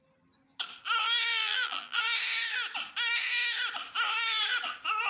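Newborn baby crying: after a quiet breath of about a second, a run of about six loud, high-pitched wails in quick succession, each breaking off briefly before the next.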